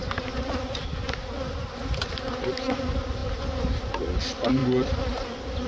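Honeybees buzzing around an open hive, a steady hum, with a few light clicks and knocks as a wooden frame and divider board are set back into the hive box.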